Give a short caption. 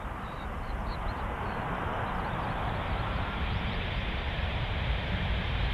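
Airbus A319 jet engines on final approach and landing in strong gusty wind, with a low wind rumble on the microphone throughout.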